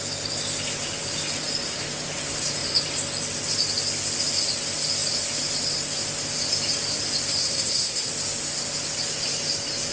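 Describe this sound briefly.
A group of people shaking egg shakers and other hand-shaken percussion together in a free improvisation.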